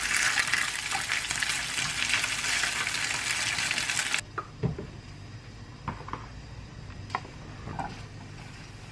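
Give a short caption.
Ham and imitation crab sticks sizzling in oil in a frying pan.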